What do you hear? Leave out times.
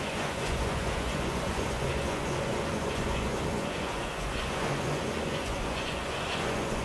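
Chevrolet Corsa 2.0 eight-valve four-cylinder engine starting.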